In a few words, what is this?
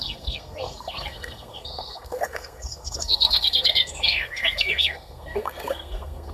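bird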